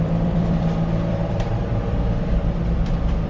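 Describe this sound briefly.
A sailing catamaran's engines running steadily under way, an even low drone with a steady hum and no change in speed.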